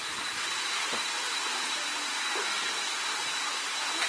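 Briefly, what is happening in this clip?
Forest stream water running over rocks and small cascades: a steady, even hiss. A thin, steady high tone runs on above it.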